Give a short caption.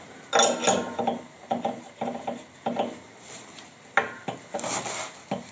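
Sharp metallic clinks and taps, some of them ringing briefly: a steel spur drive centre being fitted into the lathe's headstock spindle and tapped home with a mallet.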